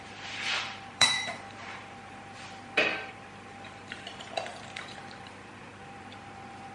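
Kitchenware clinking: a steel jam funnel, a saucepan and a glass jar knock together with two sharp ringing clinks, about one and three seconds in, then a lighter tap while jam is poured from the pan through the funnel into the jar. A faint steady hum lies underneath.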